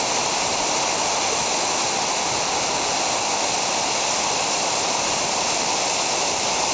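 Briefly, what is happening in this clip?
A swollen creek running high and fast over rapids.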